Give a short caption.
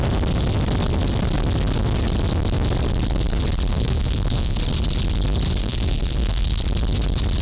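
Boeing Stearman biplane's radial engine running steadily in cruise flight, heard from the open cockpit with heavy wind rush over the microphone; loud and unbroken.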